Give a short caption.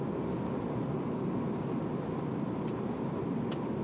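Airbus A330's twin turbofan engines at takeoff thrust, heard inside the cabin through takeoff and the first climb.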